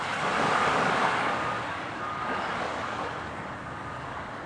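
Sea surf: a wave washes in, swelling for about two seconds and then slowly fading.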